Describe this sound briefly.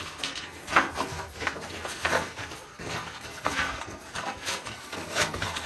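Footsteps scuffing and knocking on rock, irregular and uneven, with several sharper knocks along the way.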